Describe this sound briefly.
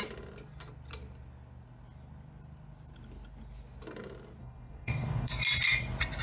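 Steel hand tools clinking and tapping on a steel saw blade, with a few sharp strikes, the two loudest close together.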